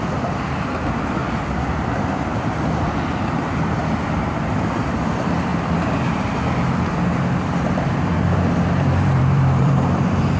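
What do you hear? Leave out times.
Steady highway traffic noise from cars passing on an elevated roadway.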